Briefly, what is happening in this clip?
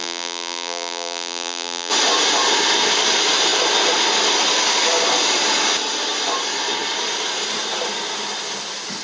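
BR Standard Class 9F steam locomotive letting off steam.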